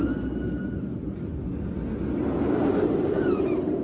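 Inverted steel roller coaster train rumbling along its track overhead, the roar swelling at the start, easing, then swelling again about three seconds in before fading. A few faint high-pitched wails sound over the rumble.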